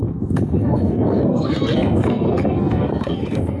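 Spectators' voices at a youth baseball game: indistinct chatter and higher-pitched calls over a steady low rumble, with a sharp click about half a second in and a shout of encouragement at the very end.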